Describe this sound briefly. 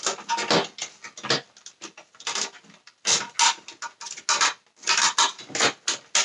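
Plastic housing parts of a Dyson Cinetic Big Ball vacuum cleaner being handled and fitted together: irregular clicks, knocks and scraping rustles of plastic on plastic.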